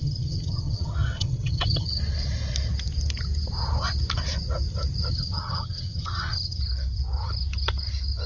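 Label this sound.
insects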